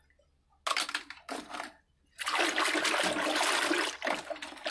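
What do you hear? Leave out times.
Soapy water in a basin sloshing and splashing as a hand swishes a toy through it.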